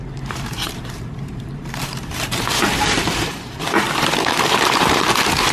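Packing paper crinkling and rustling as it is unwrapped by hand, starting about two seconds in and getting louder about four seconds in.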